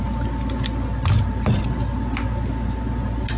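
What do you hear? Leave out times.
Scattered small clicks and taps of fingers and tools working on an opened smartphone's internals.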